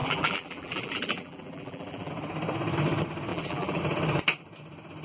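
Lasko box fan's spinning blades rapidly knocking and rattling against an object jammed in the grille as it is being wrecked. The knocking grows steadily louder, breaks off with a sharp snap about four seconds in, then builds again.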